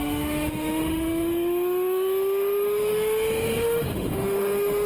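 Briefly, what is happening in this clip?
Yamaha R6 inline-four sport bike engine revving hard, heard onboard.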